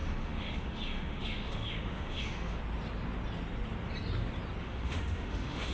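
A bird calling: a quick run of five short, high notes, each falling in pitch, about half a second in, over a steady background hum and rumble.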